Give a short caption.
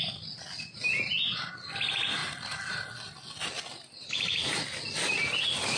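Dry leaf litter rustling and crackling as a hand and knife work through it to uncover mushrooms on the forest floor.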